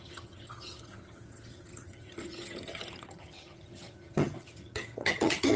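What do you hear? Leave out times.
Water poured into a ceramic mug, with a metal spoon clinking against the mug, in several separate bursts with quieter stretches between.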